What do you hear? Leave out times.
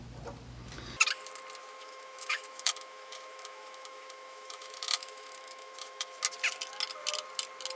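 Irregular small clicks and rattles of hard plastic being handled, as a 3D-printed strain-relief clip is worked onto a heated bed's braided-sleeve cable, over a faint steady hum.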